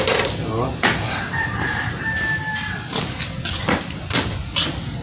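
A rooster crowing, its call ending in a long held note, over a series of sharp clicks and knocks from plastic scooter fairing parts being handled.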